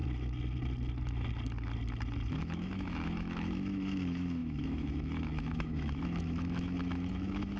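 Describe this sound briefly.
ATV engine running while riding a dirt track, its pitch rising and falling over and over as the throttle opens and eases, over a heavy low rumble and scattered rattles.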